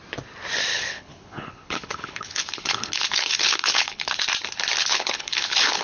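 Foil wrapper of a 2023 Panini Zenith football card pack crinkling and tearing as it is pulled open by hand, dense crackling from about one and a half seconds in. A short soft rustle comes about half a second in, before the tearing starts.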